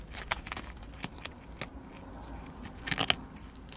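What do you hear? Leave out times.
A prairie dog gnawing and crunching on a whole ear of corn in its green husk: irregular crisp bites and crunches, some single and some in short clusters.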